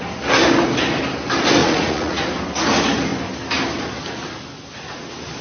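About four dull thumps roughly a second apart, each dying away slowly, growing fainter toward the end.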